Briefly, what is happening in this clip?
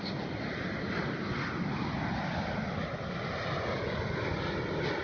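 Boeing 727-200F freighter's three JT8D turbofan jet engines at takeoff power as it climbs out.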